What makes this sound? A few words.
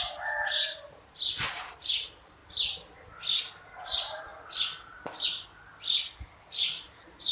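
bird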